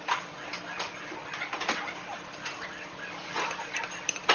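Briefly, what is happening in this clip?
Eating sounds sped up: quick irregular clicks of a spoon and chopsticks against ceramic bowls and dishes, with chewing, running fast and pitched up.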